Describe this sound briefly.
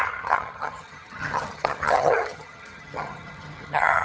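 A dog barking and yelping in alarm, frightened by a fake tiger.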